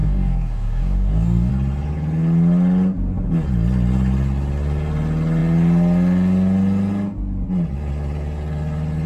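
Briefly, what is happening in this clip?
Nissan pickup truck's engine, heard from inside the cab, accelerating hard through the gears with a loud exhaust. The pitch climbs.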